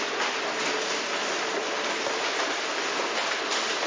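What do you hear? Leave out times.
KMC 400 long-reach demolition excavator, built on a Hitachi 350, running steadily with a constant hydraulic whine while its boom-top attachment works the concrete of the upper floors.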